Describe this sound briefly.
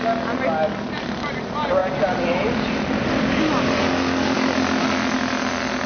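Engines of several racing go-karts running together in a steady, high drone as the karts lap a dirt oval.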